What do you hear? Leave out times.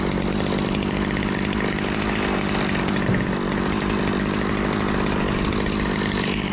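Top-handle chainsaw idling steadily.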